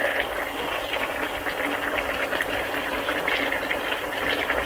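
Chicken paella simmering in a pan: a faint, steady bubbling and crackling of the broth around the rice.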